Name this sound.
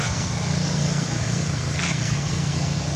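rumble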